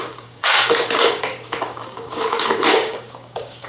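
Thin plastic liner of a 3M PPS 2.0 spray-gun cup crinkling and rustling as it is handled and pushed down into its hard plastic cup. There is a sharp plastic click at the start and another about two thirds of a second in, and the rustling dies away near the end.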